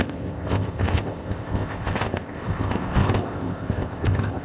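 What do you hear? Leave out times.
Handling noise from a covered or pocketed recording device: continuous rustling.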